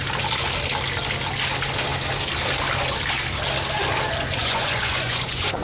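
Water running and splashing, which stops suddenly about five and a half seconds in.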